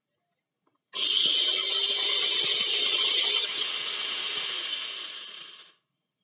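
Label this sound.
angle grinder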